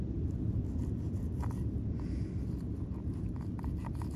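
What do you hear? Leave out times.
Fillet knife scraping along a fish fillet on a plastic cutting board as the skin is cut away, heard as scattered short scrapes and clicks over a steady low rumble.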